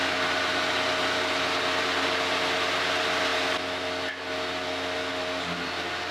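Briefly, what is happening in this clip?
Benchtop table saw running and cutting wooden boards for a subwoofer box, its motor and blade loud.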